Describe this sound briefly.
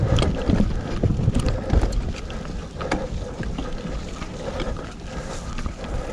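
Mountain bike rolling over bumpy ground, with tyre noise and frequent rattles and knocks from the bike over the rough track, and wind on the microphone.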